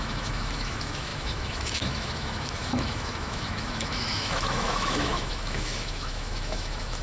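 Rubber garden hose being cut through with a knife: a sharp snap about two seconds in and a lighter knock a second later, over a steady low rumble.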